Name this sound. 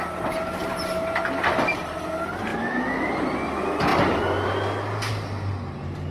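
garbage truck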